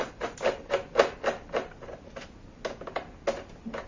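A small screwdriver turning a screw in the plastic back cover of a Lenovo G500 laptop: a run of light clicks and ticks, about four a second, which thins to a few scattered clicks after about two seconds.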